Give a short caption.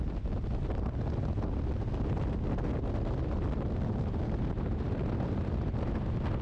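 Freefall airstream rushing over the jumper's microphone: a steady, loud wind buffeting.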